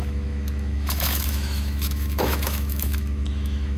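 Steady low engine drone of a septic pumping truck, with a few short rustles and knocks of frozen food packages being moved in a chest freezer.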